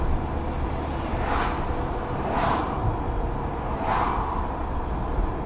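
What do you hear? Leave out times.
Steady low rumble of a Mercedes-Benz car driving slowly through city streets, heard from inside the cabin.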